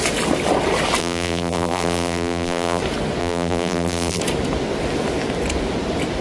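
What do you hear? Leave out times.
Shallow river running steadily.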